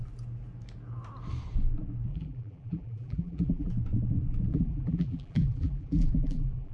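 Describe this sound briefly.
Small clicks, taps and scrapes of screwdrivers and hands working a screw out of a Daiwa BG90 spinning reel's metal body. Scattered sharp ticks are mixed with stretches of handling rustle, over a steady low hum.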